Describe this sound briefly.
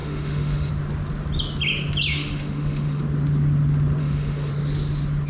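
Several wild birds calling in forest, short chirps and whistled notes overlapping one after another, over a faint steady low hum.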